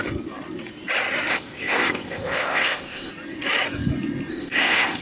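Electric motor of a Defender 90 RC scale crawler (Gelande 2 chassis) whining at a steady high pitch as it creeps over rocks, cutting out briefly a few times. A few short sharp scrapes or knocks, from the tyres and chassis on stone, come between.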